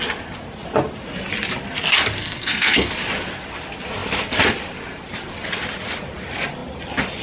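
Plastic rustling and crinkling of a disposable nappy and wipes being handled during a nappy change, in irregular sharp crackles.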